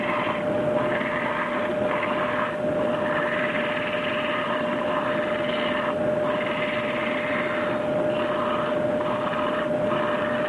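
A 12-inch, 60-grit sanding disc mounted on a lathe, running with a steady hum. A wooden knob is pressed against it again and again, so a gritty sanding noise comes and goes about once a second.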